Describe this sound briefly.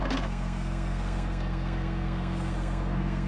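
Diesel engine of a Mahindra 1626 compact tractor running steadily while its backhoe digs, with a few short clunks scattered through.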